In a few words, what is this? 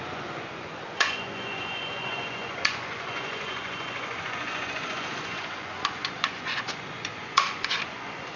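serving spoon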